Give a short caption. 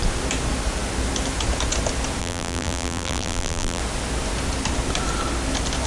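Typing on a computer keyboard: faint keystrokes at an irregular pace with short pauses, as a web address is typed.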